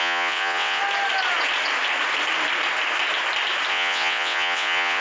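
Audience applauding steadily, dense hand-clapping, with a brief voice heard over it about a second in.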